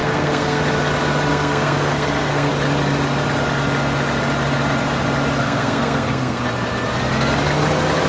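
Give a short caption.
Caterpillar 637C twin-engine scraper's diesel engine running steadily at raised idle.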